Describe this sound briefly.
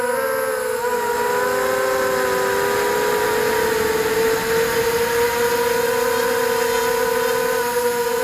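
FPV multirotor drone's electric motors and propellers whining at a steady pitch, heard close up through its own onboard camera.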